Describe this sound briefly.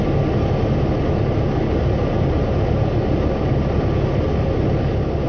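Small single-engine piston airplane's engine and propeller running steadily, heard from inside the cabin.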